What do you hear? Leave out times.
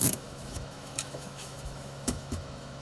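Gloved hands handling plastic footwell trim, a routing clip and wiring.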